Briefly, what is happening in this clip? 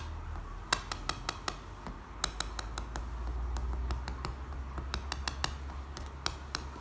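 Fingertips and fingernails tapping fast on a pool brick and the hard surface beside it, in quick irregular patterns.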